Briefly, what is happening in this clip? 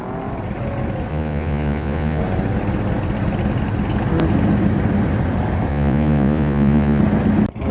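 Corvette Stingray's V8 engine idling steadily with a low rumble while the car sits stationary.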